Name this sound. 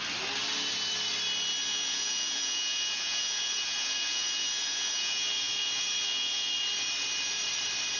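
drill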